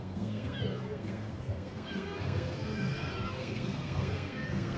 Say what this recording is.
Ambient sounds of sea and people and amusements at Herne Bay, Kent, UK in the last week of July 2021. Things were probably a little quieter than usual because of coronavirus even if the official lockdown ended a week or so earlier.
ambient, Kent, field-recording, Herne-Bay, seaside